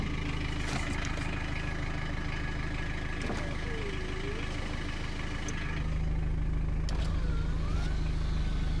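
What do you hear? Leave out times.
A few light clicks.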